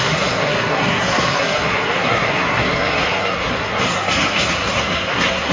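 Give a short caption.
Two JR DE10 diesel-hydraulic locomotives and the Maya 34 track-inspection car rolling slowly past.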